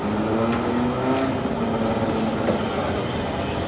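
Indy car engines running, a steady drone whose pitch drifts slowly, over a constant wash of background noise.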